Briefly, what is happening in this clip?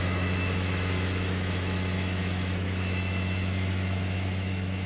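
A farm tractor's diesel engine runs steadily under load as it tows a stuck van out of mud on a strap, with a high whine above the deep engine note.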